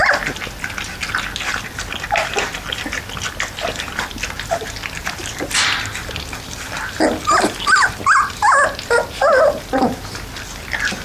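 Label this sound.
puppy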